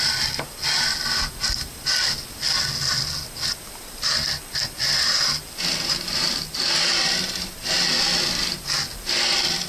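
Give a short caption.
Homemade aluminium-profile CNC machine making test moves: the stepper motors drive the carriage along its linear rails with a gritty, rasping hum. It runs in short stretches that start and stop.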